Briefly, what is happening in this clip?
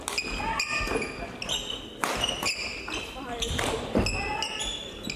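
Badminton hall ambience: sharp racket-on-shuttlecock hits and short shoe squeaks on the court floor, mixed with voices echoing in the large hall.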